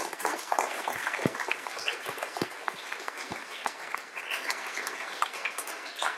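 Audience applauding in a lecture hall, a steady patter of many hands clapping that dies away near the end.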